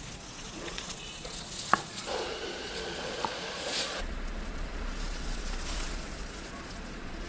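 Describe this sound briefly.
Knife working on a wooden cutting board and cut strawberries being scraped off the blade into a glass bowl: scraping and rustling with a few short clicks.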